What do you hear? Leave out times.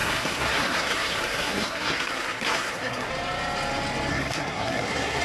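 Cat 299D3 compact track loader's diesel engine running under load with its Fecon BlackHawk forestry mulcher head spinning, heard from the cab: a steady low drone with a whine that slides slightly in pitch. A few sharp knocks of debris striking the machine.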